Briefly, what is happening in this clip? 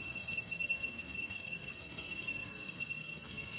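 Cicadas droning in an unbroken, loud, high-pitched chorus.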